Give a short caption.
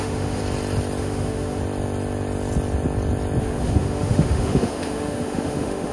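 Small Honda gas engine water pump running steadily, supplying water to a highbanker sluice.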